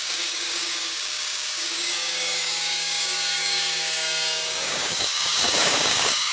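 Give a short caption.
Handheld electric angle grinder cutting into the thin steel shell of an old car muffler.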